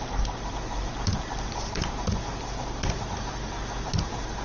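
Slow, uneven typing on a computer keyboard: about six separate key clicks, spaced half a second to a second apart.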